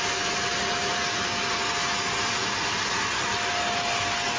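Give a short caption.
Vacuum cleaner running steadily with a constant whine, its brush nozzle being run over a cat's fur.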